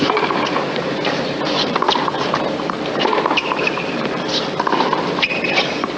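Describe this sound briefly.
Tennis rally on a hard court: rackets strike the ball back and forth.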